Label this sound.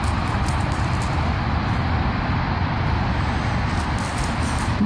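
ambient noise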